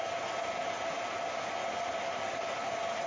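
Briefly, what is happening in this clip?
Cine film projector running: a steady motor whir with a constant hum that does not change.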